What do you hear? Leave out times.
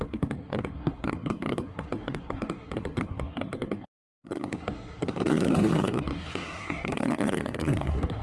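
Fireworks display: a dense, rapid stream of crackling and popping bursts.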